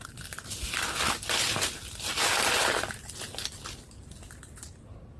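Rustling and crinkling of dry leaves and the stems and leaves of cut green mango bunches being handled, loudest a little past the middle and stopping about a second before the end.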